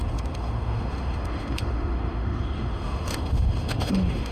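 Steady low outdoor background rumble, with one sharp click about two seconds in and a few soft knocks and thumps near the end.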